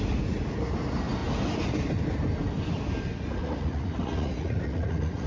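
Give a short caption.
Freight train cars rolling past at close range: a steady rumble with repeated clicking of wheels over rail joints.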